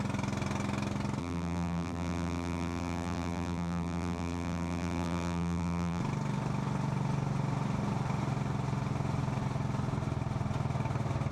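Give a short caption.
Quarter midget race car's small single-cylinder engine running steadily at racing speed, heard from inside the cockpit.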